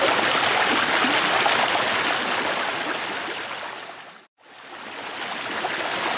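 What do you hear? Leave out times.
A shallow, spring-fed mountain stream rushing over rocks and small cascades, a steady full hiss of running water.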